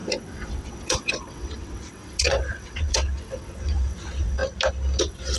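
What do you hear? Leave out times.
Irregular sharp metallic clicks and taps as pliers and a coil spring knock against the metal frame and linkage of a sewing machine head while the spring is stretched and hooked into place.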